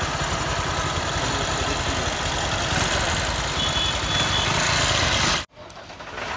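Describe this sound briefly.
Motorcycle riding through traffic: a steady rush of wind on the microphone over a low engine rumble.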